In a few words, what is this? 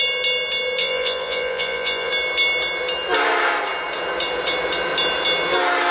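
train horn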